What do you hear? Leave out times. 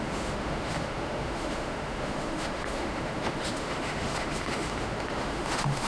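Paper handling: a printed card is lifted, turned over and folded against the pages of a book, giving soft rustles and scattered sharp paper clicks.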